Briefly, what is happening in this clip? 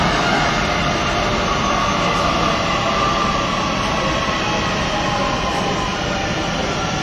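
Sydney CityRail double-deck electric train running past close by: a steady rumble of wheels on track with a whine that slowly falls in pitch, fading away as the last carriages go by.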